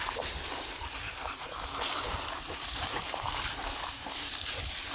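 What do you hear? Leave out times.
A beagle panting as it pushes through tall grass, the blades rustling and crackling while it bites and tugs at them.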